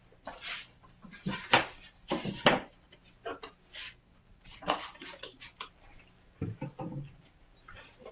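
Several short hisses from a Windex trigger spray bottle, wetting wet/dry sandpaper glued to a board to lubricate it for lapping a plane sole. Faint low knocks near the end.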